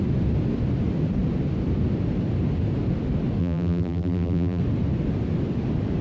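Steady wind noise on the microphone mixed with the continuous rush of ocean surf breaking on the beach.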